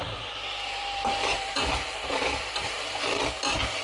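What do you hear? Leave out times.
Slotted metal spatula stirring and scraping through simmering curry sauce in a stainless-steel pan, with irregular scrapes and knocks over a steady sizzle.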